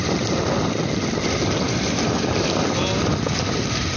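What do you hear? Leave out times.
Wind buffeting the phone's microphone while riding along in a moving vehicle: a loud, steady, gusting rumble.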